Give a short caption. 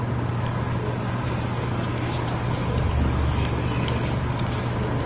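Metal knitting needles clicking faintly against each other as stitches are knit, in small irregular ticks, over a low steady hum.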